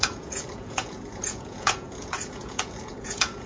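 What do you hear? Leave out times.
Märklin toy steam engine running and driving small drive models through a line shaft.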